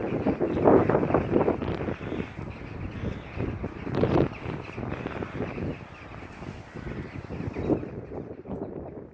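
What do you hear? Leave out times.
Wind buffeting the microphone.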